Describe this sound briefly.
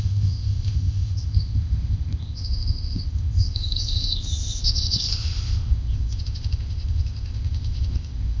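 Small birds chirping and trilling in short repeated phrases over a faint, steady low rumble of outdoor ambience.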